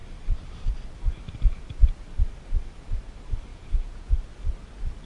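Low, regular thumping about three times a second: a fast heartbeat after riding, picked up through a chest-mounted camera, under a faint hum.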